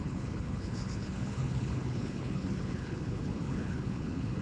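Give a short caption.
Steady low hum of distant traffic and city background noise.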